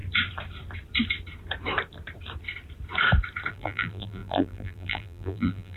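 Kitten eating wet cat food from a ceramic bowl: quiet, irregular wet chewing and lapping clicks, several a second, with one louder knock about two and a half seconds in.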